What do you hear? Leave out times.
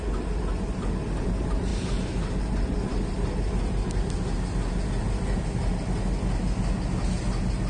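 Diesel locomotives running with a steady low engine rumble.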